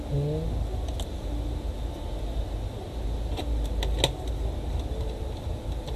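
Small laptop screws and plastic parts being handled: a few scattered light clicks and taps, the sharpest about three and a half seconds in, over a low steady hum.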